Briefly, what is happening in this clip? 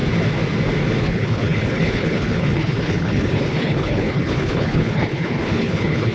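Heritage passenger train running through an underground station and tunnel, heard from an open window: a loud, steady rumble of wheels on rail with rushing air.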